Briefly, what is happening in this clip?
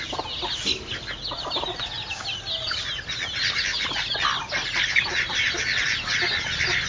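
A flock of chickens clucking, with many short, high chirps overlapping throughout.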